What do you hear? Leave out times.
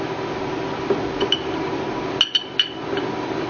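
Aluminum soft-plastic bait injection mold being pried open and its halves separated: scattered sharp metallic clicks and clinks.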